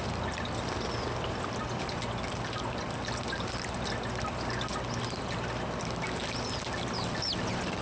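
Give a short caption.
Garden fountain water trickling and splashing steadily into a porcelain bird-bath bowl, recirculated by a pump.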